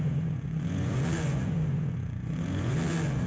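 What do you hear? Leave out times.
A TVS Apache RTR 160 4V's single-cylinder engine, heard close to its muffler, idling steadily and blipped in two sets of three quick revs, each rising and falling back to idle. It runs clean and even, which the seller calls showroom-condition sound with no problems.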